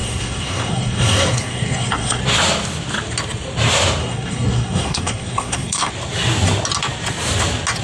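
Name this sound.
wrench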